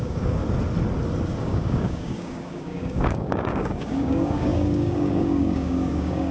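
Outboard motor of a fishing boat running, with wind and water noise. A single knock comes about three and a half seconds in, after which a deeper, steady engine tone sets in.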